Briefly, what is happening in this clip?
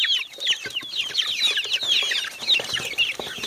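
A brood of four-week-old Light Sussex chicks peeping constantly while feeding, a dense chorus of many short, high, falling peeps overlapping without a break.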